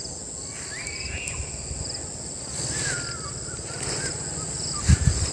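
Insects trilling steadily at a high pitch, with two short bird calls about a half and two and a half seconds in, and a couple of low thumps near the end.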